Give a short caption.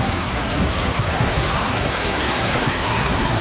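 Ocean surf breaking and washing into the shallows: a steady rush of water.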